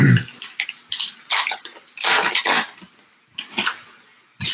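Trading-card pack wrappers being torn open and crumpled by hand, with cards shuffled between the hands, heard as a string of short crinkling rustles.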